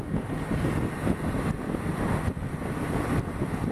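A BMW G 310 GS motorcycle's small single-cylinder engine running steadily at road speed, under the rush and buffeting of wind on the microphone.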